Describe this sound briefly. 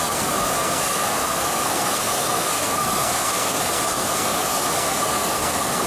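Single-engine propeller aerobatic plane in flight, heard from a camera on its fuselage. A steady engine and propeller drone sits under loud wind rush.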